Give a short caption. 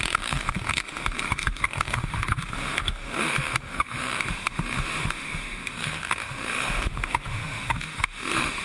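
Dirt bike engine revving up and down as the motocross bike is ridden hard, heard from an on-bike camera with heavy wind buffeting on the microphone.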